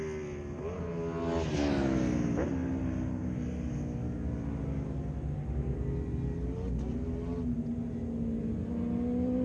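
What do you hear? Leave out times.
Racing motorcycles passing on the track one after another.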